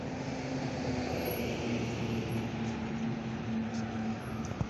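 Street traffic: a motor vehicle's steady engine hum with tyre noise that swells about a second in and then eases as it goes by.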